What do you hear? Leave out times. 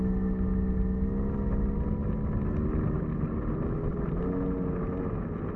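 Brushless electric motor and propeller of a small foam-board RC plane, picked up by the plane's own onboard camera, running at high throttle with a steady whine over rushing air.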